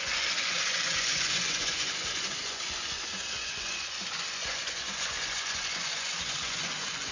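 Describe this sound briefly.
Battery-powered Plarail toy trains running on plastic track, their small electric motors and gears whirring with a rattle of wheels on the track. The sound swells and fades several times as the trains pass close.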